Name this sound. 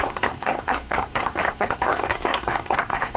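clapping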